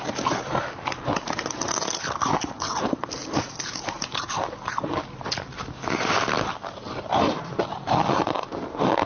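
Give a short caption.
Chunks of refrozen deep-freezer frost being bitten and chewed: a dense run of crisp, crackly crunches, bite after bite.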